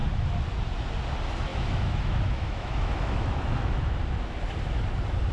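Surf breaking and washing up the beach as a steady rush, with heavy wind rumbling on the microphone.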